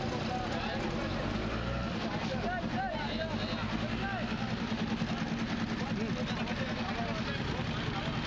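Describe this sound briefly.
Motor vehicle engine running steadily while driving along a road, with people's voices talking over it.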